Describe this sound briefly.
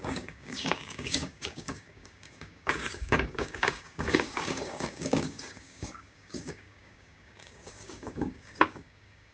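Paper rustling as an instruction manual's pages are handled and turned.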